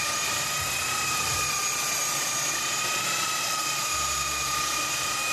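Handheld electric belt sander running steadily on a wooden tabletop, its motor giving a steady whine.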